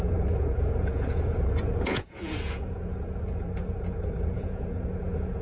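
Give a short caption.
Tractor-trailer's diesel engine running steadily, heard from inside the cab as a low rumble.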